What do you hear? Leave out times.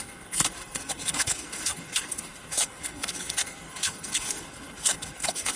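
Hands handling and pressing on a white foam tailplane on a cutting mat.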